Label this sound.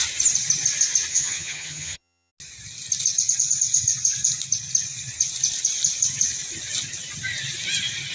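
bird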